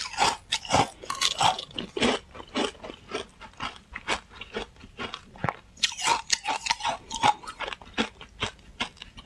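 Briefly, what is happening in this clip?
Carbonated ice being bitten and chewed close to the microphone: dense runs of sharp, crisp crunches with a couple of short lulls between mouthfuls.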